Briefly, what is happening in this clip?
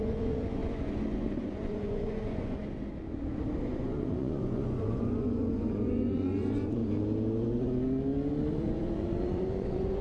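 Motorcycle engine running at road speed under heavy wind rush.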